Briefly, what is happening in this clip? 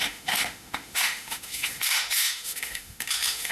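Clicks, scrapes and rattles of a gas blowback airsoft Glock 17 being field-stripped and put back together: the slide, recoil spring guide and barrel handled and fitted.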